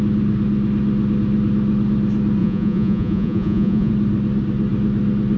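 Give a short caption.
Ford Mustang GT's 4.6-litre two-valve V8 idling steadily through a DNA Motoring cat-back exhaust and an off-road H-pipe, with a deep, even rumble from the tailpipe.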